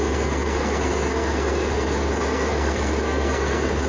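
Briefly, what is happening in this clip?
Kubota rice combine harvester running steadily while cutting rice: its diesel engine and cutting and threshing machinery make a continuous low drone with a steady mid-pitched tone above it.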